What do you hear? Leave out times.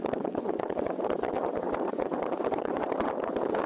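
LED-lit pedestal electric fan running at speed: a loud, steady noise with rapid irregular ticking.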